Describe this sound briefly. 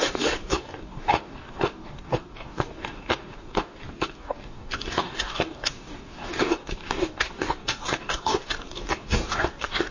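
Close-miked crunching and chewing of whole raw shallots coated in chili sauce: a dense run of crisp bites and chews.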